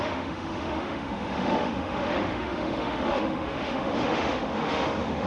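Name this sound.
airplane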